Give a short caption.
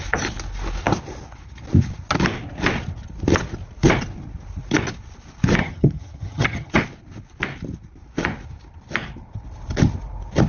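Kitchen knife chopping scallions and ginger on a bamboo cutting board.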